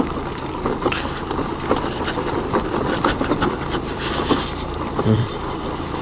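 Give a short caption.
Suzuki Access 125 scooter's single-cylinder engine running steadily at low speed over a rough, rocky track, with many small rattles and knocks from the bumpy ride.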